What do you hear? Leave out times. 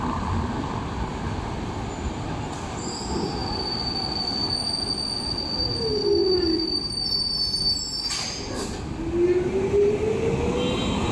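Orange articulated Milan tram passing close by, rumbling over the rails.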